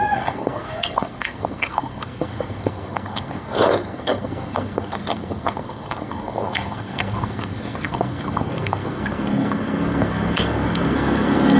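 Close-up chewing and biting of seblak noodles, with scattered sharp clicks of spoons against ceramic bowls. From about two-thirds in, a passing road vehicle's engine grows louder underneath.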